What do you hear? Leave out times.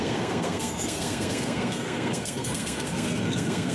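Passenger coaches of a train rolling past close by. The wheels give a continuous rumble and a dense run of clicks and clatter over the rail joints, starting abruptly.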